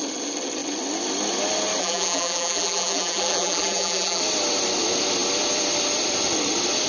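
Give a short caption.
A click.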